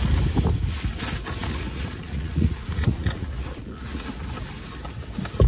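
Rustling and knocking as fabric window blinds are handled and fitted inside a vehicle cabin, with a thump near the end, over a low, uneven rumble of wind buffeting the vehicle.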